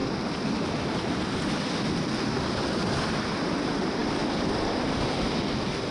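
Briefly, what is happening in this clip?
Whitewater rapids rushing steadily around a kayak, with sharper splashes of water over the boat and camera now and then.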